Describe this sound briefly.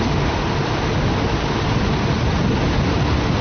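Heavy fire engines' diesel engines running as a convoy approaches along a city street, with steady traffic noise; no siren is heard.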